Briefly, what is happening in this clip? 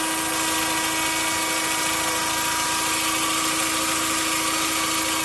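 Volkswagen New Beetle's four-cylinder engine, 165,000 miles on it, idling steadily under the open hood, with a steady whine over the running.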